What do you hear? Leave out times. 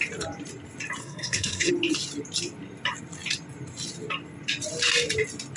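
Sauce-coated chicken wings being mixed by hand in a stainless steel bowl: irregular wet squishes and light clicks against the bowl.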